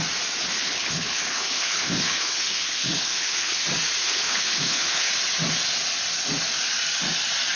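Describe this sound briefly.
Steam locomotive starting away.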